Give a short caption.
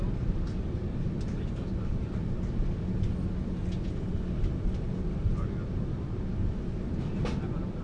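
Cabin rumble of an Airbus A340-300 rolling out on the runway after landing, its four CFM56 engines running low and the landing gear rumbling on the pavement.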